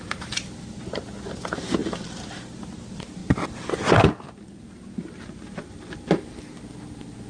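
Cardboard box and its contents being handled: scattered light clicks and handling noise, with a sharp knock about four seconds in as the loudest sound, and smaller knocks around three and a half and six seconds in.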